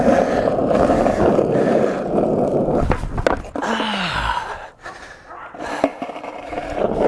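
Skateboard wheels rolling on asphalt, a steady rumble with a few sharp clacks, easing off about halfway through. A short falling tone sounds around the middle.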